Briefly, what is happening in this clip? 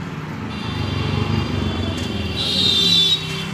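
Road traffic: passing vehicle engines rumble.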